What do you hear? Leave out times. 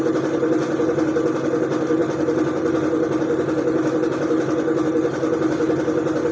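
Steady mechanical drone, like a motor or engine running without change, with a few fixed hum tones.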